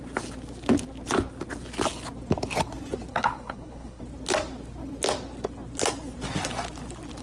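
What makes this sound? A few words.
slime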